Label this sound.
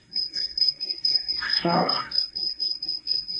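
chirping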